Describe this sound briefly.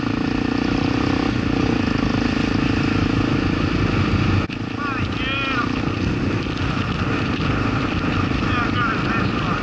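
Kawasaki KLR650 single-cylinder four-stroke motorcycle engine, fitted with a 42 mm Mikuni flat-slide carburettor, idling at a stop.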